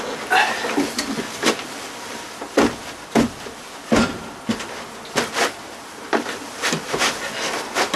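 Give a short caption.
Hands pressing and smoothing a carpet runner into glue on a boat's cabin floor: soft rustling and rubbing with scattered sharp knocks.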